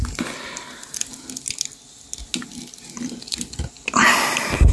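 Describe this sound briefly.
Close-up crunching and rustling handling noise.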